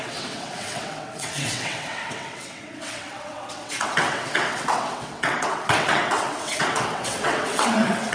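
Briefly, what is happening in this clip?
Many quick, sharp clicks of a ball in play being struck and bouncing.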